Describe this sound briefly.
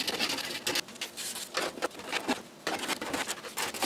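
Irregular handling noises of cleaning work on an enamelled stove base.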